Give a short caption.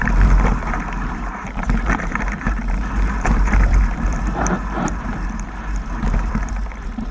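Mountain bike riding fast down a rough dirt trail: a steady rumble of knobby tyres on dirt and wind buffeting the microphone, with frequent rattles and knocks as the bike hits bumps and stones.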